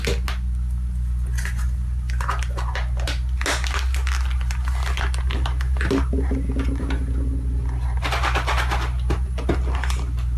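Small plastic toys and hollow plastic eggs being handled: scattered light clicks and taps, with a couple of sharper knocks and a stretch of crinkling a little past the middle, over a steady low hum.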